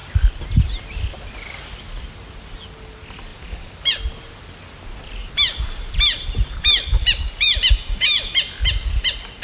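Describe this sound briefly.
Wild birds calling outdoors.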